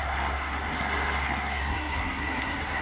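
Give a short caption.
ČD class 810 diesel railcar running through the station.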